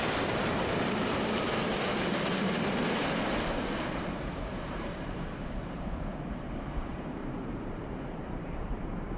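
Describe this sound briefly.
Boeing 777-300 airliner on final approach passing low overhead.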